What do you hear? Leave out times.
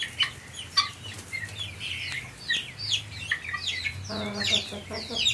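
A flock of Brahma chickens clucking.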